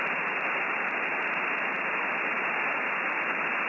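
Steady shortwave static hiss from a receiver in upper-sideband mode on the 20-metre ham band, with no station transmitting. The hiss is held within a narrow voice-width passband, so it sounds dull, with no highs.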